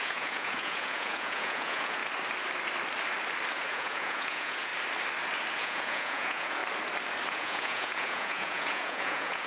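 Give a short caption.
Audience of schoolchildren applauding.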